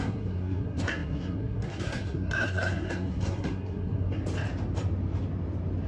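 Shake containers and utensils being handled: a series of knocks and short clinks, some with a brief ring, over a steady low hum.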